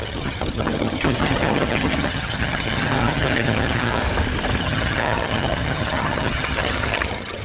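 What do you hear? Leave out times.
A mountain bike rolling over rough, rocky trail, its frame and parts rattling with many small knocks.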